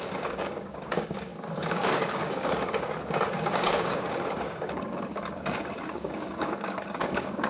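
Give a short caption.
Gearing of an antique hand-powered wooden-tub washing machine clattering as its lever is worked back and forth: a repeating mechanical clatter of meshing gears with ratchet-like clicks.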